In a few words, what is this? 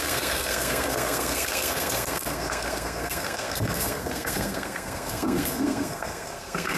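pouring water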